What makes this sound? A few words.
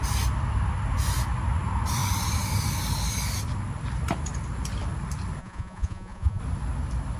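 spray paint can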